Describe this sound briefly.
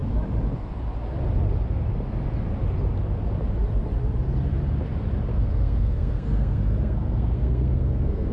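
Busy city street: continuous road traffic with a heavy low rumble, and the scattered voices of people nearby.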